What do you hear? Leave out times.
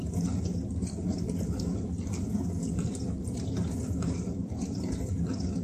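Dishwasher running: a steady low hum from its wash pump under continuous water spraying and splashing inside the tub.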